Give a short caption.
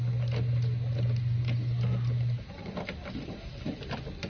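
Small plastic clicks and handling noises as ink-supply tubes and their damper are fitted onto a printer's print head. Under them is a loud, steady low hum from an unseen machine.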